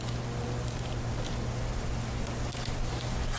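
Fillet knife sliding between the skin and flesh of a fish fillet on a cleaning board, giving a few faint wet clicks and scrapes that bunch up near the end, over a steady low hum.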